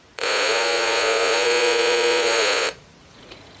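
Buzzy tone from a 555-timer audio oscillator through a small 8-ohm, 0.4 W speaker. It starts about a third of a second in, rises briefly in pitch, then holds steady until it cuts off near the three-second mark. It sounds because the antenna coupler is tuned off the null: the resistive bridge shows a mismatch, and the bridge voltage drives the oscillator.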